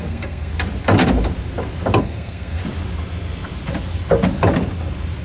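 A few short knocks and rattles over a low steady hum. The loudest comes about half a second in, another a second later, and a quick pair near the end.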